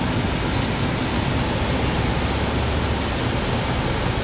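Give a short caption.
Coach bus driving, heard from inside the cabin: a steady rumble and hiss of engine and tyre noise on a snowy road.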